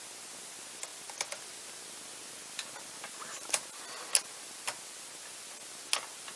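Precision screwdriver turning a small screw in a camera lens's bayonet mount: about ten light, irregular ticks, a few a second at most, with the sharpest a little past the middle.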